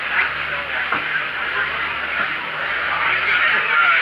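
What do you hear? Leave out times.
Background chatter of many people talking at once, with no voice close by, over a steady low hum.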